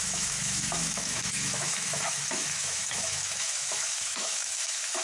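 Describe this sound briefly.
Green chillies, ginger and garlic sizzling in hot oil in a nonstick wok, stirred with a wooden spatula that taps and scrapes against the pan.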